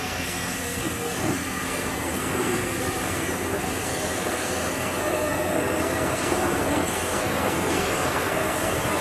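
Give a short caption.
A 4-axis CNC special-purpose drilling and tapping machine running, its spindles drilling holes in a pressed metal tray clamped in its fixture.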